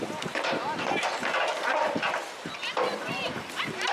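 Indistinct shouts and chatter from several voices of players and spectators at a rugby game, with a few short sharp sounds among them.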